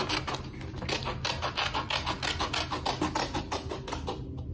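A sheet of paper rustling as it is handled, in a quick irregular run of short, crisp crackles.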